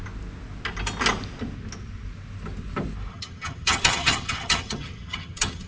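Light metal clicks and taps as a bolt-on door bar of a body-shell bracing frame is set into its brackets and its bolts are fitted by hand, coming in small clusters about half a second in, around three and a half to four and a half seconds in, and near the end.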